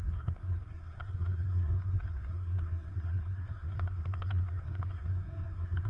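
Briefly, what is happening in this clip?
Cockpit noise of an Airbus A330-200 rolling slowly along the runway: a steady low rumble with a faint steady hum, and now and then a light click or knock.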